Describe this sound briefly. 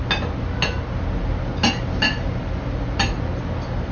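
A metal spoon clinking against plates and the pot as rice is dished out: about nine short, scattered clinks.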